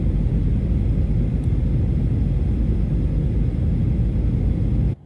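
Steady, loud cabin noise of a jet airliner in flight, the engines and rushing air heard from a window seat inside the cabin. It cuts off suddenly near the end.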